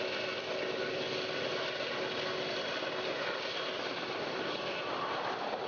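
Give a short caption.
Union Pacific 844 steam excursion train passing close by.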